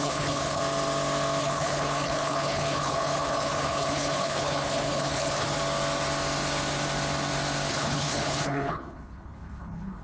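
Bormann Pro BPW 5000 electric pressure washer running and spraying: a steady, loud motor-and-pump hum over the hiss of the high-pressure jet, cutting off suddenly near the end.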